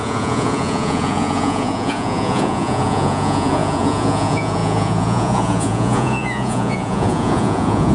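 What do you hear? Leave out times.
Heavy loaded diesel lorries driving slowly past one after another on a rough road, their engines running with a low drone and their bodies giving many short knocks and rattles.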